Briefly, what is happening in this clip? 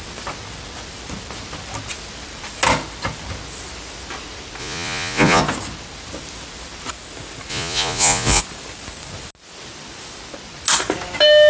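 Cable connectors being plugged into the back of a Macintosh Plus: a series of sharp clicks and knocks as the plugs seat.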